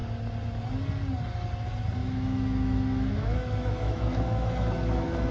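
Caterpillar compact track loader with a dozer blade working, its diesel engine running with a deep steady rumble under a pitched whine. The pitch rises and falls briefly about half a second in, then climbs and holds higher about three seconds in as the engine revs up.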